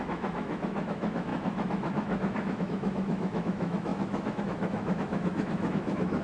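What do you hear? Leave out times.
Steam locomotive hauling a passenger train past, its chimney exhaust beating in a rapid rhythm over the clatter of wheels on the rails.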